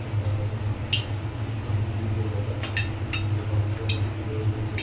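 Several light, sharp clinks of bangles as hands lift and shape cut rounds of dough on a plate, over a steady low hum.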